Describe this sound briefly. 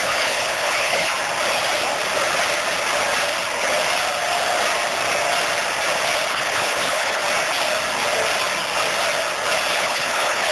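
Steady, loud din of a packed festival crowd in the procession, a dense mass of noise with no words standing out.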